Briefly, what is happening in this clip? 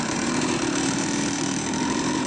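Off-road motorcycle engine running at a steady, moderate speed while riding along.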